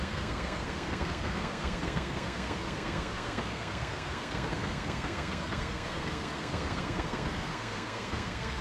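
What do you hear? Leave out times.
Rain falling steadily: an even, unbroken hiss with no distinct drops standing out.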